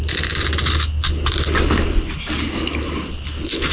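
Outdoor Edge knife cutting through the coarse hair and hide of a wild hog being skinned: a faint, rapid, dry crackle of the hair ripping.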